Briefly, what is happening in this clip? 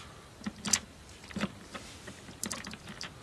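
Small irregular clicks, taps and scrapes of a screwdriver and fingers working wires into the screw terminals of a plastic junction-box terminal strip, as the wires are secured.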